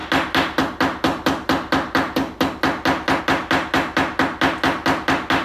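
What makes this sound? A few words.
hammer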